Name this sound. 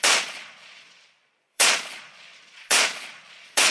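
rifle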